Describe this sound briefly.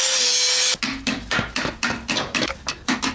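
Steel hand tools working on a KamAZ truck's brake assembly: long runs of rapid clicking and scraping strokes.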